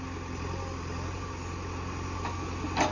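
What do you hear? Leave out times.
JCB 3DX backhoe loader's diesel engine running steadily.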